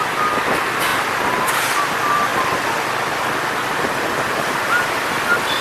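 Wind rushing over the microphone and road noise while riding a motorbike through city traffic, with a few faint short high beeps.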